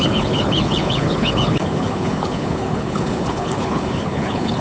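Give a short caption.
Great crested grebe chick's begging calls.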